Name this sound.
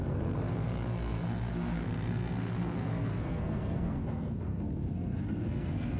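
ATV engine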